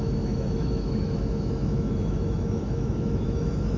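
Steady cabin noise inside a Boeing 717-200 airliner during descent: its rear-mounted Rolls-Royce BR715 turbofans and the airflow make an even low roar, with a faint steady hum in it.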